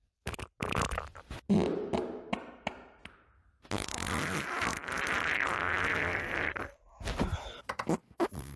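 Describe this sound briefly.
A run of recorded human farts cut back to back with abrupt silent breaks between them. Most are short sputtering blasts.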